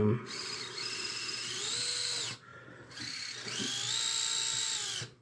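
A 180-size brushed electric motor drives the spur gears of a 1/24 Losi Micro Barrage's 3D-printed resin transmission case. It is run in three short bursts, and each whine rises in pitch as the motor speeds up, then drops off as it stops.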